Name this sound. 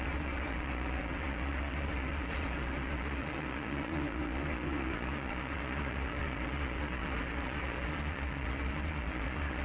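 truck engine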